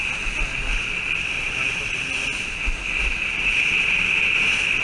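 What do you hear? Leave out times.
Kiteboard riding across choppy water: a steady rush of water and wind with a strong high-pitched hiss, swelling and easing in loudness.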